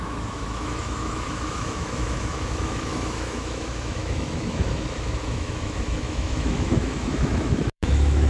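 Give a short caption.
A vehicle engine running with road noise as it drives along, a steady rumble with level engine tones.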